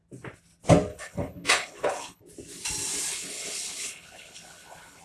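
A few sharp clattering knocks, then a kitchen tap runs hard into the sink for over a second. It carries on running more softly after that.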